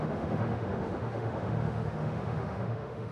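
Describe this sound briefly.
Inboard engine of a motor cruiser running slowly as it comes under a low bridge.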